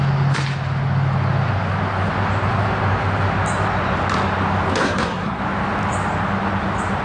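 Sharp hammer strikes: two near the start and three more about four to four and a half seconds in, over a steady low hum.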